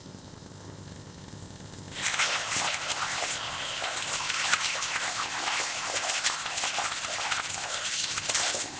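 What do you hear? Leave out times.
A low steady hum.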